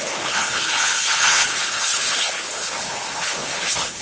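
Compressed air hissing steadily and loudly from a hose nozzle, swelling a little about one and a half seconds in.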